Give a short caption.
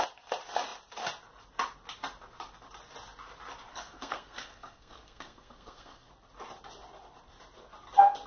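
Plastic blister packaging of a die-cast toy car being pulled and twisted open by hand, crinkling and crackling irregularly.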